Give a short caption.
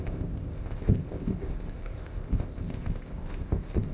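Wind buffeting the microphone and choppy sea slapping against a Sea-Doo Fish Pro jet ski's hull: a steady low rush broken by irregular short thumps.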